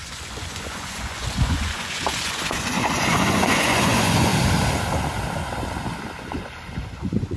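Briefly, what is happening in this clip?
Toyota RAV4 Hybrid driving past on a wet, muddy track.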